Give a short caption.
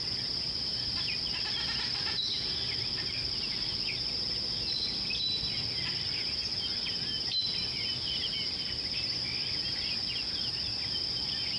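A steady high-pitched insect drone from the bush, with short bird chirps dropped in here and there.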